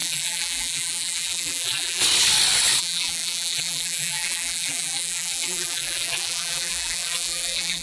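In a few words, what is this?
clockwork toy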